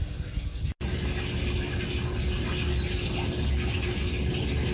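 Water running steadily in a hydroponic system, pouring from the return drain into the nutrient reservoir barrel, with a faint steady hum underneath.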